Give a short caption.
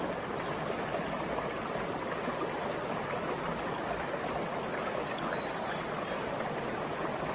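A shallow forest stream flowing over rocks: a steady, unbroken rush of running water.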